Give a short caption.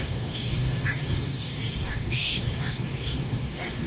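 A constant high-pitched insect trill from the bush.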